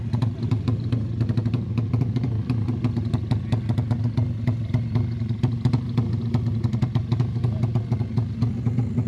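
Racing motorcycle engine running at a steady speed, a low drone with many sharp clicks over it.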